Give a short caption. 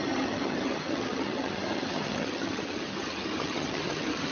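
Freight train of boxcars and covered hoppers rolling past close by: a steady rumble and hiss of steel wheels on rail, with a faint high squeal from the wheels.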